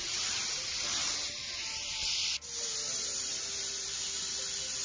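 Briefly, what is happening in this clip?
Paint spray gun hissing as a white base coat is sprayed on in light blend passes.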